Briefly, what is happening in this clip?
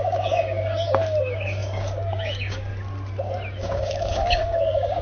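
Loose birds calling.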